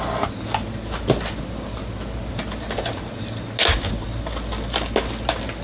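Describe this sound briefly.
Card packaging being handled and opened: scattered clicks and rustles of a Bowman Sterling box and sealed pack, with one sharp snap.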